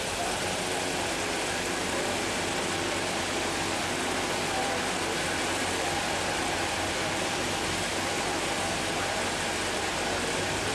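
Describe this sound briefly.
Evaporative air coolers and pedestal fans running with a steady rushing noise, under an indistinct murmur of crowd voices.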